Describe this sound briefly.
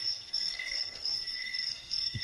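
Insects singing in an overlapping chorus.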